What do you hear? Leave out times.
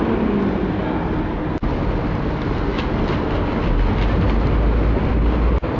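Steady city street traffic noise.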